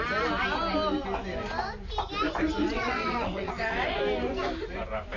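Several high-pitched voices, children's among them, chattering over one another, over a steady low hum and rumble.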